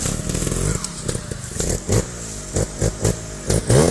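Trials motorcycle engine running and revving in short throttle blips, with a rising rev near the end.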